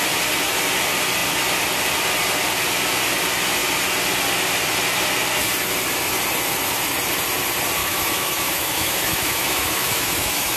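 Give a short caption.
Sawmill vertical band saw running steadily as its blade rips lengthwise through a long, dry hardwood log.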